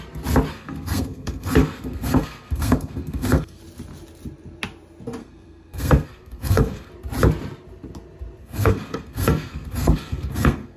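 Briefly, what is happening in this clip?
Chef's knife cutting through daikon radish onto a wooden cutting board: sharp knock after knock in runs of several strokes, broken by short pauses.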